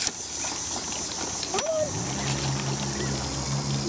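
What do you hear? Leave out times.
Coin-operated feed dispenser being worked with a quarter.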